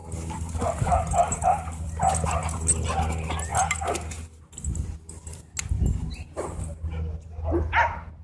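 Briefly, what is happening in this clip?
Two dogs play-wrestling, barking and making excited play noises off and on.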